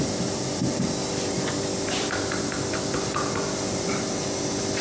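Hands mixing dry buckwheat flour and binder flour in a large lacquered soba bowl. There are two soft thumps in the first second, then light scratchy ticks, over a faint steady hum.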